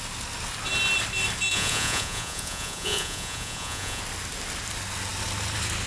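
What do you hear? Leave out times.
Harley-Davidson Sportster 883's air-cooled V-twin idling at a standstill, a low steady throb.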